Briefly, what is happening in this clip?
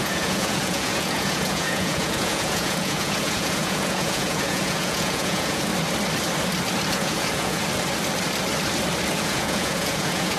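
Mario oblique-disc soil remover for endive roots, mounted on a hopper, running steadily. There is a constant low hum under a dense, even rattle from the rollers and discs.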